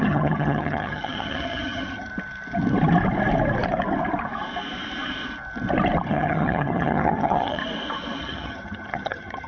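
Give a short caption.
Scuba diver breathing through a regulator underwater.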